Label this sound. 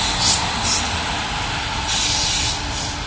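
train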